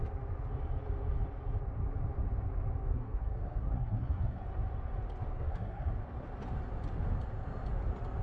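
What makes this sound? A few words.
e-bike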